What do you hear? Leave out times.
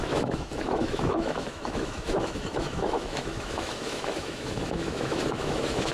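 Fat bike riding over rocky, leaf-covered single track.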